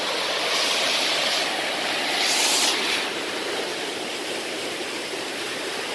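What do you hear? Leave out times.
Small waterfall pouring over boulders into a rocky stream.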